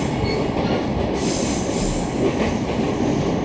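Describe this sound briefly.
E233-series electric commuter train running, heard from inside the car: a dense, continuous rattling and knocking over the running noise, which is abnormal for this train.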